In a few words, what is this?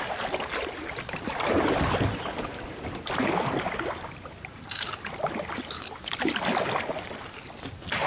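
kayak paddle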